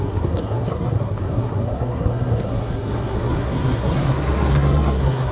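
City street ambience: a steady low rumble of traffic, swelling about four to five seconds in as a vehicle passes, with a few faint clicks.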